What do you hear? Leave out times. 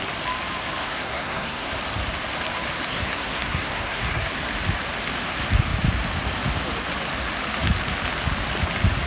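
Public fountain's jets falling into the pool, a steady hiss of splashing water.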